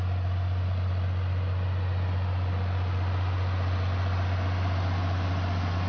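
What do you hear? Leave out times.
International 1256 diesel tractor running a New Holland 790 forage chopper in the field, a steady heavy engine drone.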